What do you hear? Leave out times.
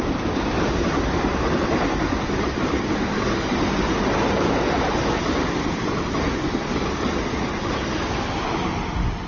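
Two coupled Class 444 Desiro electric multiple units passing through the station without stopping.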